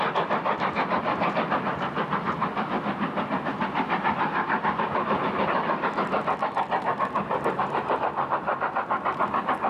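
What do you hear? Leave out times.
Two GWR 0-6-0 pannier tank steam locomotives working a train, their exhaust beats coming in a quick, even rhythm as they pull away.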